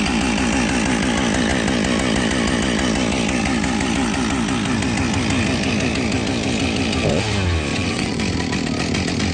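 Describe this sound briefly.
Husqvarna 572XP 70cc two-stroke professional chainsaw running steadily on a test run after a full rebuild of its damaged parts.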